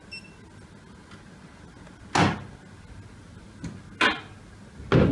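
Siemens iQ700 washing machine giving a short beep as its program is started, followed by four sharp mechanical clunks from the machine, the last two close together.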